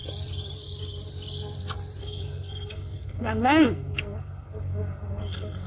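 Insects trilling steadily, a continuous high buzz with a softer pulsing chirp that comes and goes. A little under three and a half seconds in, a person makes one short voiced sound that rises and falls, the loudest thing heard.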